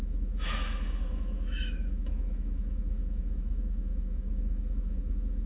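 Steady low drone of an idling vehicle engine heard inside the cab, with a breathy exhale about half a second in, another just after, and a fainter one near the end.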